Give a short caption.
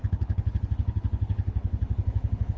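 Honda Rubicon 520 DCT ATV's single-cylinder engine running on its stock exhaust, mostly at a steady idle.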